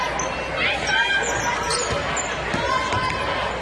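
Court sounds of a women's college basketball game: a ball being dribbled on the hardwood and a few sneaker squeaks over the steady murmur of the arena crowd.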